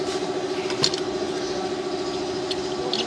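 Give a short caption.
Motorcycle engine idling steadily with its side cover off, the oil pump's drive chain and sprocket exposed, being run to check the oil pump.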